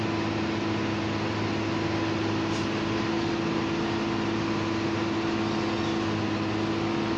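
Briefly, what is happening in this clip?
Truck engine running steadily under way, heard from inside the cab.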